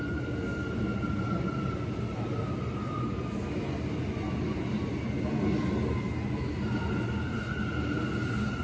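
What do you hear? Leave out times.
Bombardier R179 subway car running on MITRAC AC traction: the motors and inverters whine over a steady rumble of wheels on rail.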